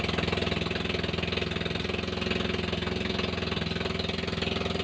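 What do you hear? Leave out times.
Inboard engine of a motorised outrigger boat (bangka) running steadily at a constant pitch while under way.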